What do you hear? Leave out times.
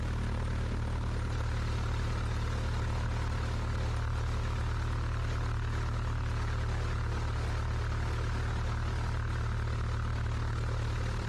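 Cessna 172's piston engine and propeller running steadily at low taxi power, a constant drone with a strong low hum.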